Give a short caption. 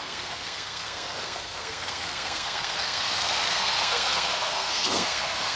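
Wet tyre noise from a car on a slush-covered road, swelling as the car comes closer.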